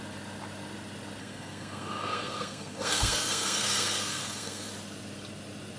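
A person's breath: a short, forceful exhale through the nose, heard as a rush of air lasting about two seconds, with a low pop on the microphone as it starts about three seconds in. A faint steady hum runs underneath.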